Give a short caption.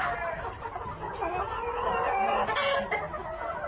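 A flock of Lavender Orpington chickens clucking and calling over one another.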